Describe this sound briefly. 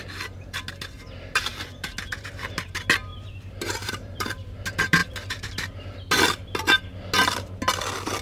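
Steel mason's trowel working mortar.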